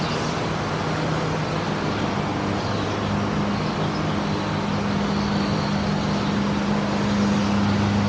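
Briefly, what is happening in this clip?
A low, steady rumbling drone with a noisy hiss, swelling slightly.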